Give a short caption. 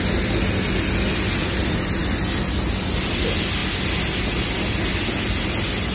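Burger patty sizzling steadily on a hot flat-top griddle as it is pressed flat under parchment paper, with a steady low hum beneath.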